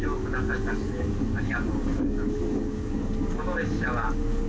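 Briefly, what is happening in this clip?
Cabin noise of a JR East E257 series electric train running on the rails.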